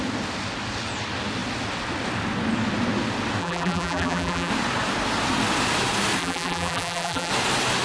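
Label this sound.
traffic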